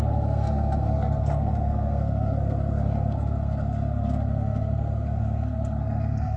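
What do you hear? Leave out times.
Tractor's diesel engine running steadily as it pulls a potato planter along the rows, growing fainter as it moves away.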